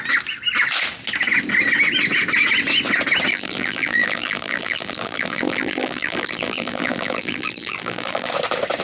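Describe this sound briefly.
Hand-turned stone mill grinding grain.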